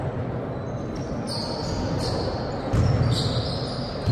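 Basketball bouncing on an indoor court during play, with shoes squeaking on the floor. The heaviest thuds come about three seconds in and again near the end.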